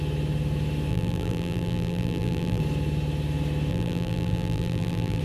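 Boat engine running steadily at low speed: a constant low drone that holds one pitch, with no change in speed.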